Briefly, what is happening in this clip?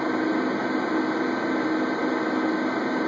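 A desktop PC's many cooling fans, among them the Corsair H100i radiator fans, running together in a steady whir with a low hum while the CPU is under full stress-test load.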